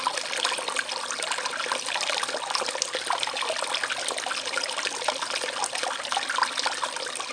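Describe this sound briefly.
Small woodland brook babbling steadily: a continuous trickle and splash of shallow running water, full of fine droplet sounds, with little low rumble.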